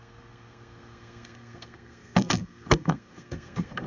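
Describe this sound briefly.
A few sharp knocks.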